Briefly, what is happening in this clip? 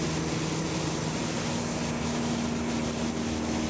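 Steady engine drone heard inside a light aircraft's cabin, a constant rush with several steady hum tones over it.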